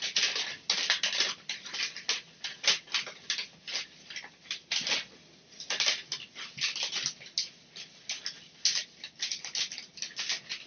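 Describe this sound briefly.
Origami paper crackling and rustling as it is folded and creased by hand, in quick irregular crinkles with brief pauses.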